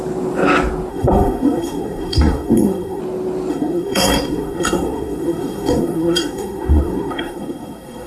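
A metal fork clinking and scraping against a ceramic bowl while eating rice, in scattered sharp clinks, the loudest about three and a half seconds in. A faint steady hum runs underneath and stops near the end.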